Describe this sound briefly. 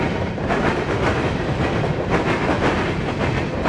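Norfolk Southern covered hopper cars rolling past at close range: a loud, steady rumble of steel wheels on rail, broken by frequent clacks as the wheels cross rail joints.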